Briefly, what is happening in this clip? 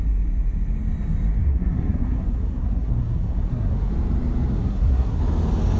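Steady low rumble of tyres and engine from a car being driven.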